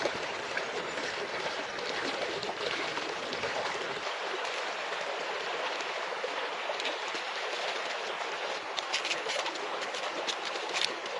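A river stream rushing over stones, a steady hiss of water, with a few short crisp crunches near the end as a knife cuts into a red onion.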